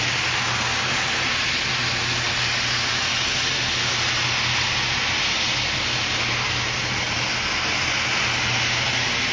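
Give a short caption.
Steady, loud engine-like roar with a constant low hum, unbroken throughout.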